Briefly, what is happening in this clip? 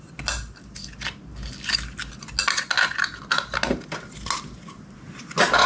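Clear slime being handled and mixed: irregular sticky clicks and crackles in clusters, with a few sharper knocks.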